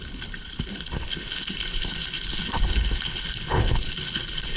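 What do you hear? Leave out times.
Underwater reef ambience picked up by a diving camera: a steady crackling hiss.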